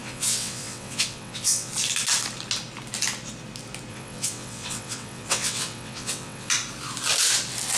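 Clear protective plastic crinkling and rustling as it is peeled off a graphics card by hand, with scattered light clicks and taps from handling the card. The rustling grows loudest and densest near the end.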